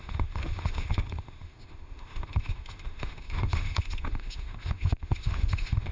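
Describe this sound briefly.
Mountain bike ridden fast down a rough dirt and rock downhill trail, recorded by a GoPro on the rider: a steady deep rumble and the rattle of the bike over the bumps, rising and falling in loudness, with a few sharp knocks.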